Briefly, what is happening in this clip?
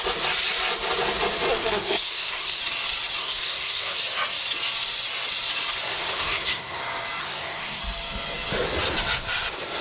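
DataVac electric air duster blowing a steady rushing hiss of air into an open desktop computer case to blow dust off the motherboard, CPU cooler and fans.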